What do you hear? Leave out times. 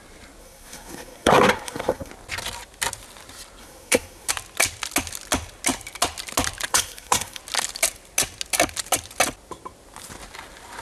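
Axe and hatchet work on split wood.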